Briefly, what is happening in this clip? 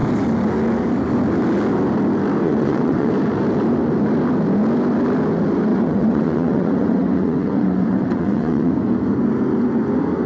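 A pack of BriSCA F1 stock cars' V8 engines racing, many engines overlapping, each revving up and down as the cars pass and corner.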